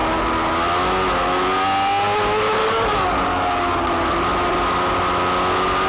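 Onboard sound of a racing sidecar outfit's engine at high revs, very loud: the pitch climbs, drops sharply about three seconds in at an upshift, then climbs again as it accelerates, over a steady rush of wind and road noise.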